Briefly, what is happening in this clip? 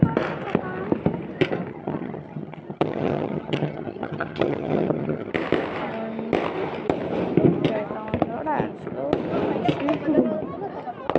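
Firecrackers going off, with many short sharp cracks and pops at irregular intervals, under people's voices talking.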